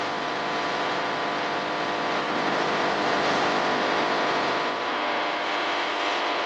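Steady hiss with a faint electrical hum inside a moving car: cabin road noise picked up through the windshield-mounted camera's microphone.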